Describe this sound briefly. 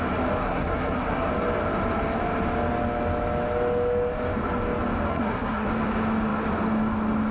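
1989 BMW 325i's 2.5-litre straight-six engine at speed on a race track, heard from inside the stripped, caged cabin. The note rises and falls with throttle and gears.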